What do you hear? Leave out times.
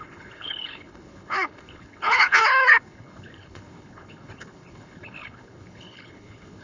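Long-tailed ducks calling.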